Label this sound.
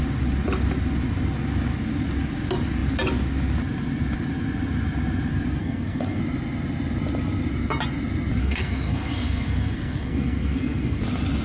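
stir-fry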